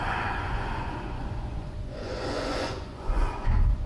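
A woman breathing faintly: one long breath at the start and another about two seconds in, then soft low bumps near the end.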